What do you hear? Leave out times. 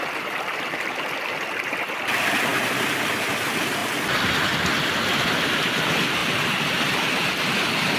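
Rushing river water.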